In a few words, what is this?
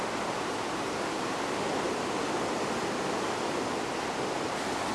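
river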